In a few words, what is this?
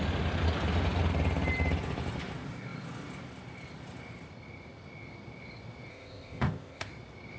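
jeep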